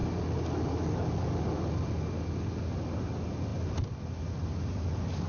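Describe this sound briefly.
A limousine's engine idling with a steady low rumble, and a few sharp clicks scattered through it.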